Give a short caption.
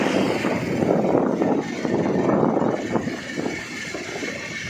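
Wind buffeting the microphone and road noise while riding a two-wheeler, uneven and gusty.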